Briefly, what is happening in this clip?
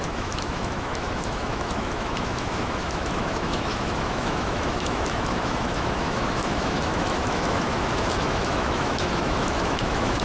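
Steady rain.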